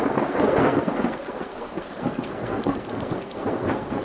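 Thunder rolling over steady rain: a loud crack at the start that rumbles and fades away under the hiss of the rain.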